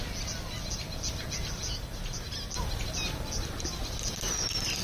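A few sharp, scratchy clicks in quick succession about four seconds in: a matchstick being struck. Faint bird chirps can be heard behind it.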